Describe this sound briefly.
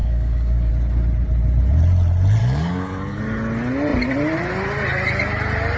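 McLaren 720S's twin-turbo V8 rumbling low.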